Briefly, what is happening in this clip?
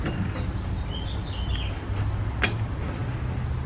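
Metal clicks and ticks from a brake caliper piston wind-back tool being threaded by hand against a rear brake caliper, snugging its backing plate up before the piston is wound in. A few sharp clicks stand out.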